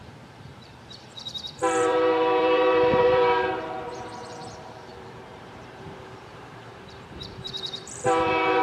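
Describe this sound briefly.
BNSF GP40M and GP25X diesel locomotives rolling past and away, engines running with rail and wheel noise. After a cut, a locomotive air horn sounds two blasts: a shorter one.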